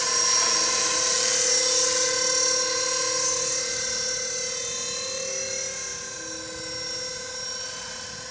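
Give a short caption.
A 450-size electric RC helicopter hovering and flying low. Its motor and gears give a steady high whine over the rotor, and the pitch wavers slightly.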